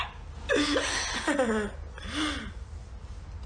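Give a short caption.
Women laughing and giggling.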